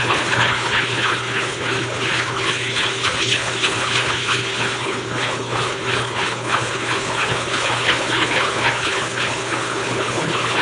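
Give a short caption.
Pet grooming dryer blowing a steady rush of air over a wet dog's coat, with a constant motor hum underneath; the hiss of the air wavers as the nozzle is moved over the fur.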